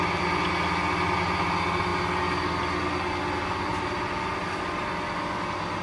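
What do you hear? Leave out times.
Weinig moulder running under test: a steady hum from its motors and spindles.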